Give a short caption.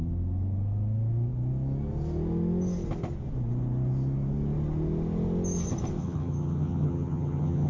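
Hyundai Veloster N's turbocharged 2.0-litre four-cylinder accelerating hard, its pitch rising through several pulls and dropping back at each shift or lift, heard from inside the cabin. Between pulls the HKS SSQV4 pull-type blow-off valve vents several brief, high-pitched purges.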